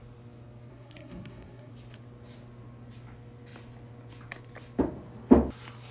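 Wet cat-food pâté being scraped out of its plastic tray onto a metal plate with a utensil: small scraping clicks, then two dull knocks about half a second apart near the end as the utensil and tray hit the plate. A steady low hum runs underneath.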